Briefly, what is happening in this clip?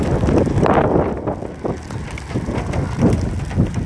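Gusty storm wind buffeting the microphone, rising and falling in strength, with scattered small clicks through it.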